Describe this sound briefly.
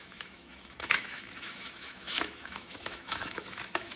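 Cardboard and paper packaging handled by hand: a folded card sleeve rustling and scraping as a paper leaflet is slid out, with scattered sharp snaps and taps.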